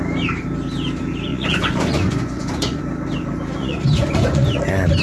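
Caged chickens clucking, with many short high chirps throughout over a steady low hum; the clucking gets louder from about four seconds in.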